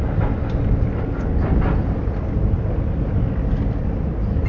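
Steady low rumble over choppy river water, with small irregular splashes and clicks of water lapping against the side of a small boat.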